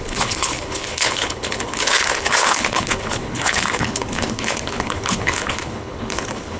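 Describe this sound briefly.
Foil wrapper of a Bowman Chrome hobby pack of trading cards crinkling and tearing as hands work it open, in irregular bursts with short quieter pauses.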